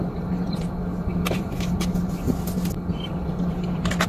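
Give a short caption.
Chopsticks scraping and clicking against an emptied paper instant-noodle cup, in short scattered clicks, over a steady low hum in a car cabin.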